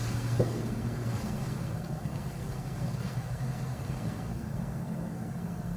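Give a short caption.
A steady low mechanical hum, engine-like.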